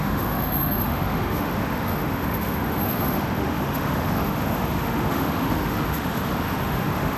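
Steady road traffic noise, a continuous low rumble without distinct events.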